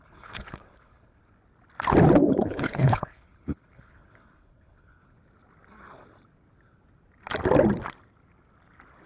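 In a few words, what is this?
water splash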